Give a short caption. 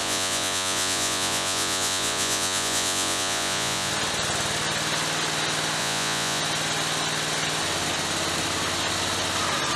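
21-horsepower small engine of a motorized couch running, its pitch stepping up and down several times with the throttle as the couch pulls away.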